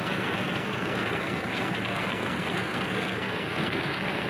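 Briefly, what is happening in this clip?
Steady hum of a tractor engine running an irrigation pump through its PTO shaft, over an even hiss of water flowing in the channel.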